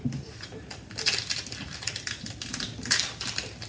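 Crinkling and tearing of a foil hockey card pack wrapper being opened by hand, in two short bursts of fine crackles: one about a second in, another near three seconds.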